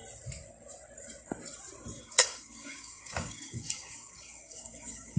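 A spoon stirring a thick spice paste in a ceramic bowl, scraping and knocking against the bowl, with several sharp clinks, the loudest about two and a half seconds in, and a few dull knocks near the end.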